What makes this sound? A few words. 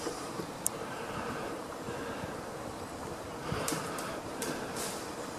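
breathing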